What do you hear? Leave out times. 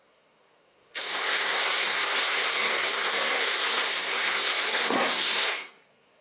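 Harbor Freight 3000 lb electric winch on an ATV running in bursts, winding its cable to raise and lower a plow blade.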